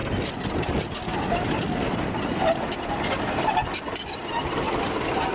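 Crawler bulldozer engine running close by, with frequent clanks and knocks from its steel tracks and blade working over stones.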